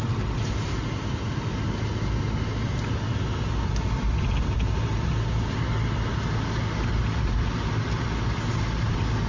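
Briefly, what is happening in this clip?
Car cabin noise while driving: a steady low engine and road hum whose pitch shifts a few times as the car changes speed.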